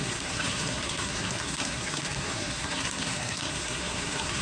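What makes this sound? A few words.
sparrow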